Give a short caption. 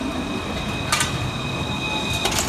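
Luas Red Line trams running past close by on street track.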